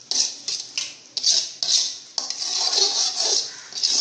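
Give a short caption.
A metal ladle scraping and knocking against the metal cooking pot while a thick prawn masala is stirred.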